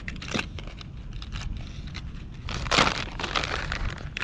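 Plastic soft-plastic lure packet crinkling and rustling as it is handled and opened, with a louder crinkle about three seconds in and another near the end, over a low steady rumble.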